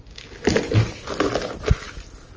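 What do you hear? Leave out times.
Plastic spatula scraping and tapping at pressed eyeshadow in a compact palette, a scattered run of small scratches and clicks.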